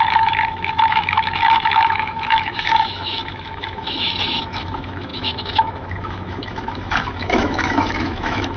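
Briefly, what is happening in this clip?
Electric mobility scooter with solid tyres running over rough asphalt: a steady motor whine with constant rattles and knocks from the hard tyres.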